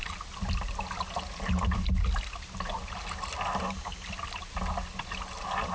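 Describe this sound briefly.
Kayak paddling on open water: paddle strokes splashing and water lapping against the hull.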